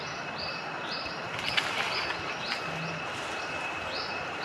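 A bird calls in runs of short high chirps, about two or three a second, over a steady thin high whine. A couple of brief knocks come about two seconds in.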